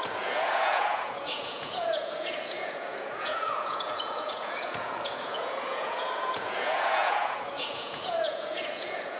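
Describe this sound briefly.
Basketball game sound in an echoing arena: indistinct crowd voices, with a ball bouncing on the hardwood court now and then.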